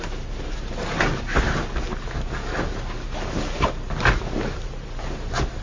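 Cloth rustling with irregular short rips as the inside seam of a pants leg is pulled open, the stitches coming loose.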